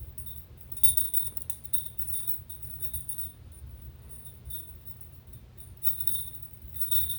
Sound effects > Objects / House appliances
The clinging and jingling of keys.